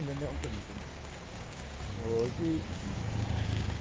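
Rain falling on a wet paved street, a steady hiss of drops on the road. Brief bits of a person's voice come near the start and again about two seconds in, over a low hum.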